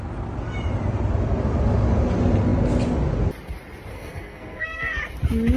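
An orange-and-white domestic cat meowing: a faint short meow about half a second in, then a clear drawn-out meow shortly before the end, with another starting just as it ends. Under the first part a low rumble grows louder and then cuts off suddenly about three and a half seconds in.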